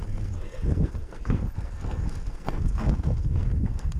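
Mountain bike descending a loose, rocky trail: tyres crunching and bumping over stones and the bike rattling in quick, uneven knocks, with wind rumbling on the helmet-mounted microphone.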